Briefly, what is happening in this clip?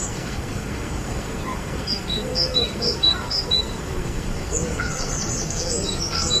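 Garden birdsong.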